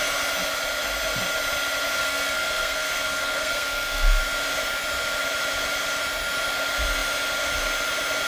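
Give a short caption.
Craft heat gun blowing steadily with a constant whine, drying wet molding paste on a card.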